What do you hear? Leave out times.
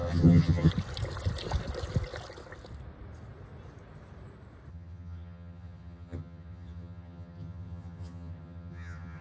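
Rice being swished and rinsed by hand in a pot of water, with wind buffeting the microphone.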